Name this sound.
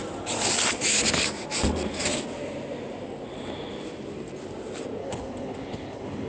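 rustling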